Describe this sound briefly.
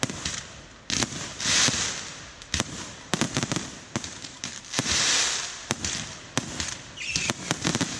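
Fireworks display going off in a rapid, irregular string of sharp bangs and crackling bursts.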